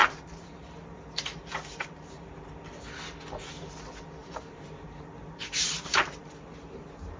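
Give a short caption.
Pages of a thick hardcover cookbook being turned by hand.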